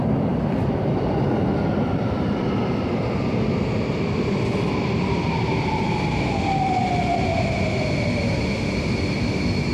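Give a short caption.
Singapore MRT train pulling into an underground platform behind screen doors, its motor whine falling in pitch as it brakes to a stop.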